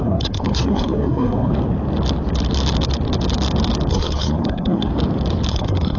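Bicycle rolling along a concrete-slab track: a steady low rumble of the tyres on the slabs, with frequent irregular clicks and rattles.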